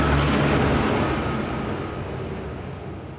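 Water poured from a steel cup into the clear plastic bowl of a tractor's diesel water separator, a splashing pour that fades steadily. A low engine-like hum runs underneath and stops about half a second in.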